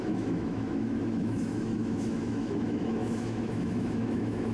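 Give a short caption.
Sendai Subway Tozai Line 2000 series linear-motor train running through a tunnel, heard from inside the leading car: steady wheel and running noise with a drive whine. The whine falls slowly in pitch and eases off.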